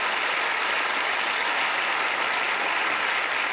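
Sitcom studio audience applauding, a steady dense clapping throughout.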